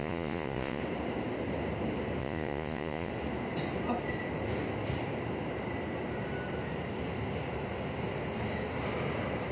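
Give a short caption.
JR 221 series electric train running at reduced speed under a typhoon slow order, heard from inside the carriage: a steady rumble of wheels on rails that slowly grows louder, with faint short squeals now and then.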